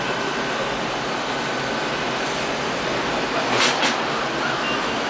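Robot vacuum cleaner running on a glass table top, its fan and drive motors giving a steady whirr, with two short sharp clicks about three and a half seconds in.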